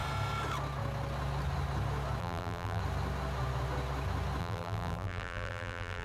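Heavy vehicle engine running steadily with a deep rumble. A higher hiss joins about five seconds in.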